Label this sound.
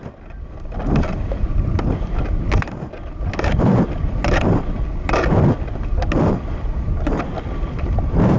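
wind noise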